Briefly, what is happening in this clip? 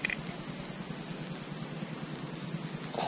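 Insects trilling in a steady, high-pitched chorus, with a few faint clicks.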